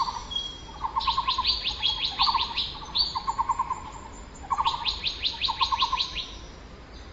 水上, Puli Township, Nantou County - Birds singing
Birds singing, Next to the woods
26 April 2016, ~05:00